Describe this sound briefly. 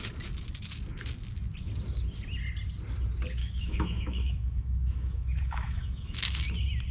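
Waterside ambience: a steady low rumble with faint bird chirps, and scattered clicks and taps from hands handling a freshly caught fish and line.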